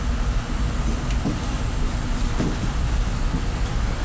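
A large cardboard box being lifted and shifted, giving a few light knocks and scrapes over a steady low rumble.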